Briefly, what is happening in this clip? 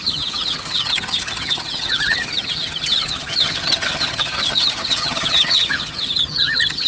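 A group of young chicks peeping continuously in short, high, falling cheeps.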